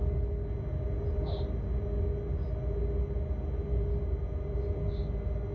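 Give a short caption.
Locomotive running along the track, heard from the cab.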